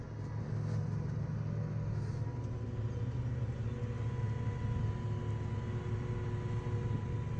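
Six-cylinder diesel tractor engine running steadily under load while pulling a plough, heard from inside the cab, with a faint steady whine over the low drone.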